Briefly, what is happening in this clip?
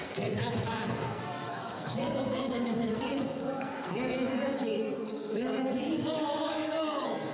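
Basketball bouncing on the court during live play, mixed with a crowd's voices and shouts in a large, echoing gymnasium.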